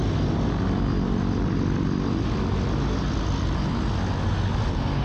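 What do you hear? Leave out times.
Twin-engine propeller plane running on the ground close by: a loud, steady engine-and-propeller drone with the rush of prop wash blowing over the microphone.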